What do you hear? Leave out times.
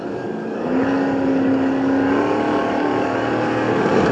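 Stadium Super Truck's V8 racing engine, heard from the truck's roof, held at high revs at full throttle.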